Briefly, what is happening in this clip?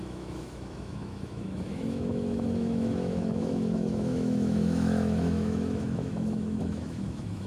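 Motorcycle engine running while riding along a street.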